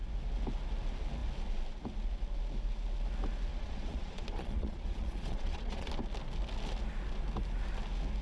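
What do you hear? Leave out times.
A car driving through heavy rain, heard from inside the cabin: a steady, deep rumble of road and wind, with rain striking the windshield.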